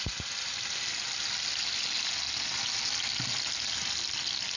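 Tomato puree hitting hot oil in a kadai and sizzling loudly. It starts suddenly and goes on steadily.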